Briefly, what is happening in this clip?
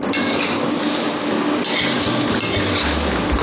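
Mushrooms and sauce sizzling in a hot pan while being stirred, the utensil scraping and clicking against the pan.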